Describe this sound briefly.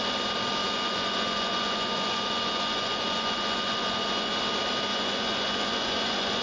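FPV aircraft's electric motor and propeller running steadily, heard from the onboard camera as a steady whine with a rushing noise.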